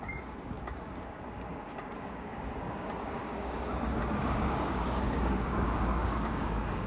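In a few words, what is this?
vehicle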